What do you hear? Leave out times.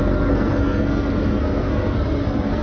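Mercedes-Benz Citaro city bus in motion: steady engine and road rumble, with drivetrain tones rising and falling as the bus changes speed.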